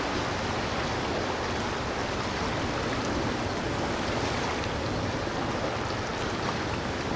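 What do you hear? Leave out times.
A powerboat running past at speed.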